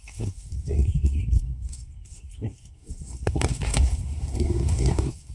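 Hereford–Berkshire cross piglets grunting in short, repeated grunts. From about halfway in, straw bedding rustles and crackles.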